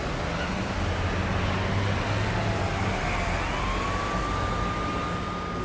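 City street traffic ambience: a steady rumble of passing cars, with a faint wailing tone that slides down and then rises and holds through the second half.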